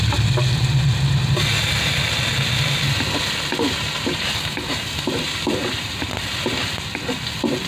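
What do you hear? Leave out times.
Chopped garlic sizzling in hot oil in a wok, stirred with a wooden spatula that scrapes and knocks against the pan in many short clicks.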